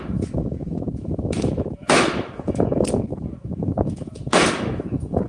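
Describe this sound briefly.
Uberti 1873 Cattleman single-action revolver firing .45 Colt cowboy loads.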